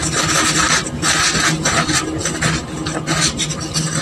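Paper towel rustling and rubbing over sliced eggplant and a wooden cutting board as the slices are patted and wiped dry, in faint, irregular brushing strokes.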